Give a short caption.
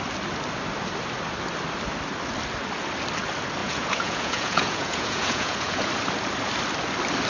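Shallow mountain river flowing over a stony bed: a steady wash of running water.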